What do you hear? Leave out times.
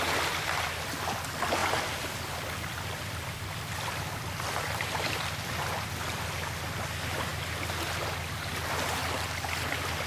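Outdoor ambience: a steady rushing noise, like running water or wind, over a low steady hum.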